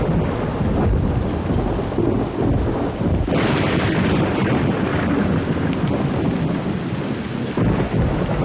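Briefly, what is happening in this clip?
Storm on a film soundtrack.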